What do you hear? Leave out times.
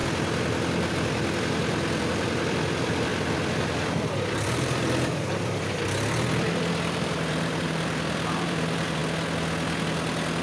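Mahindra Yuvo 575 DI 4WD tractor's four-cylinder diesel engine running, heard from the driver's seat.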